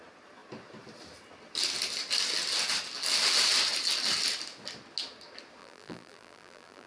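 Plastic bag crinkling and rustling for about three seconds as a woollen door hanging is pulled out of it, loudest near the middle, with a few light handling knocks around it.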